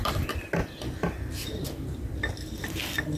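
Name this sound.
cat eating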